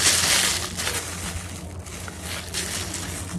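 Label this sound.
plastic bag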